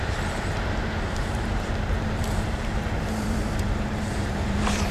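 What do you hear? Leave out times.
An engine running steadily with a low rumble and a steady hum.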